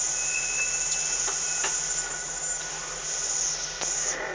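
A steady high hiss inside a Western Star log truck's cab, over the truck's low engine hum; the hiss cuts off abruptly with a click about four seconds in, leaving the engine hum quieter.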